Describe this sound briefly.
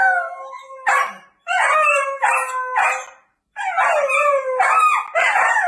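Dachshund howling.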